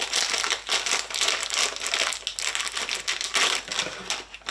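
Plastic snack bag crinkling as it is handled and torn open, a dense crackly rustle that peaks a little over three and a half seconds in.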